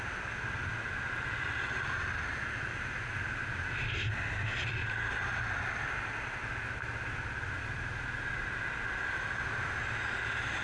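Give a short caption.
Honda CBR125 single-cylinder four-stroke engine idling steadily while the motorcycle waits stationary, with other cars swelling past a few times.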